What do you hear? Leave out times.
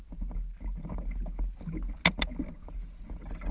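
Water lapping and splashing against the plastic hull of a Sun Dolphin Aruba 10 kayak moving down a shallow river, over a low steady rumble.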